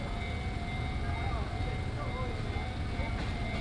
Chenggong 1st Rd., 基隆市仁愛區 - Traditional Market
Traffic Sound, Walking through the market, Walking on the road, Railway crossings, Traveling by train
Keelung City, Taiwan, August 2016